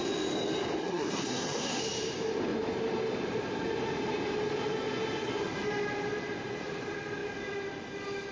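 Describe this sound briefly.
Stockholm metro train running at the platform, its motors giving a steady whine.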